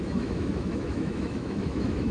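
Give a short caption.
Heritage tram running along the track: a continuous low rumble of wheels on rail.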